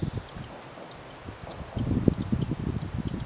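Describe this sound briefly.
Steady high insect drone over irregular gusts of wind rumbling on the microphone.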